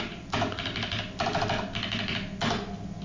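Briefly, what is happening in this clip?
Typing on a computer keyboard: irregular runs of keystroke clicks with brief pauses between them.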